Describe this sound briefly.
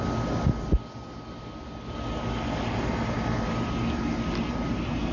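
Outdoor air-conditioner condenser units running with a steady fan drone, low rumble and a faint high whine.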